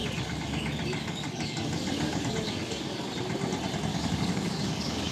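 Engines of slow-moving road traffic, a tractor, a van and a small truck, running at low speed as they cross the tracks: a steady low rumble.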